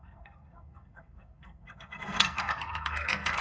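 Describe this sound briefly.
Small balls rolling and rattling through a plastic marble-run track, whirling round the spiral funnels and clicking as they drop from piece to piece.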